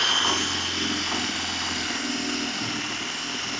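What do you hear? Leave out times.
Cordless drill with a spade bit boring into a softwood batten.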